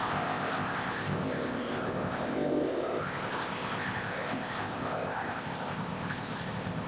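Several police motorcycle engines running at once, their notes repeatedly rising and falling as the riders throttle up out of tight leaning turns, with the strongest climbs in the first half.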